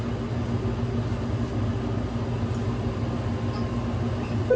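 Steady electrical hum of sandwich-shop kitchen equipment, with a single short clunk near the end as the countertop toasting oven's door is pulled open.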